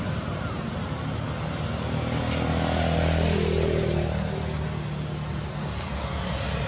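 A motor vehicle's engine running as a steady low hum, growing a little louder about two and a half seconds in with a pitch that falls as it passes.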